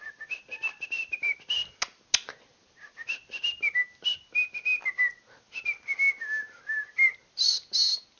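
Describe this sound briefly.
A tune whistled in long held notes that step up and down, in several phrases broken by a few sharp clicks.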